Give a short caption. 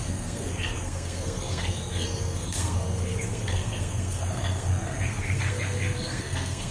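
Assorted wild birds chirping and calling, short chirps coming on and off, over a steady low hum.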